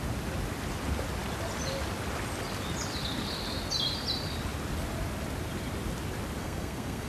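Steady rushing of a rocky mountain river, with a short run of bird chirps about two and a half to three and a half seconds in.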